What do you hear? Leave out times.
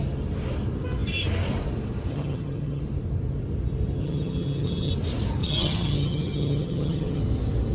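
Steady low road rumble of a car driving at speed, heard from inside the cabin, with several brief louder swooshes as traffic goes by.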